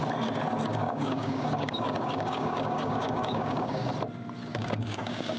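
Electric sewing machine stitching elastic onto a layered fabric face mask, running at a steady speed. It stops about two-thirds of the way through, leaving a few light clicks and rustles as the mask is handled.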